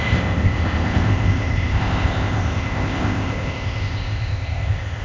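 Caterpillar C12 diesel engine of a Kenworth T2000, heard from inside the cab, revved up from idle with its turbocharger audibly spooling, then easing off near the end.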